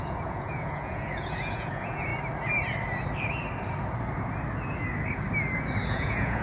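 Dawn chorus: many birds singing, a scatter of quick chirps and warbles, over a steady low hum of road traffic that grows a little louder near the end.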